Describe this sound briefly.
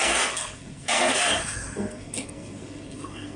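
Budgerigar close to the microphone.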